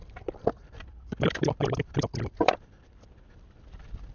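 Hand tools clicking and knocking on the engine as the second cylinder head of a Toyota 2GR-FE V6 is unbolted: an irregular run of light clicks and knocks, about five a second, starting about half a second in and lasting about two seconds.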